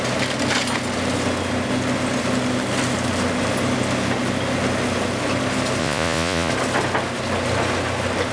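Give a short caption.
High-reach demolition excavator's diesel engine running steadily, with scattered cracks and crunches of concrete and rubble breaking as its attachment bites into the building.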